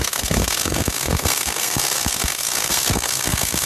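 Millermatic 35 MIG welder laying a short bead on steel plate: the arc crackles and pops irregularly over a steady hiss, with the welder's low hum underneath.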